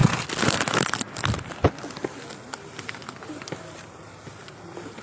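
Rustling and crackling from a handheld phone's microphone being rubbed and handled for about two seconds, with one sharp knock near the two-second mark. After that come faint, scattered taps of footsteps on concrete steps.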